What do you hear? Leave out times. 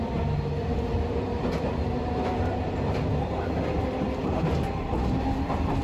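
Tosaden streetcar running, its nose-suspended (tsurikake) traction motors humming and whining over a steady rumble, with the wheels clacking over rail joints.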